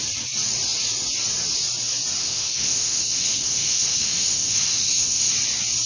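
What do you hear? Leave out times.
Dual-action siphon-feed airbrush hissing steadily as compressed air sprays paint in dagger strokes.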